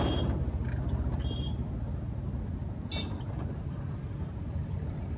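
Low, steady rumble of road traffic and a vehicle's engine, heard from inside a moving vehicle. It is loudest at the very start as something passes close, and a short, sharp high sound cuts in about three seconds in.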